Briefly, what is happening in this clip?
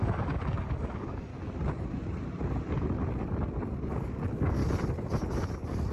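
Wind buffeting the microphone held out of the open window of a moving RBDe 4/4 electric railcar, over the train's running noise on the track.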